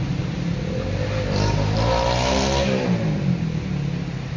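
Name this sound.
motor vehicle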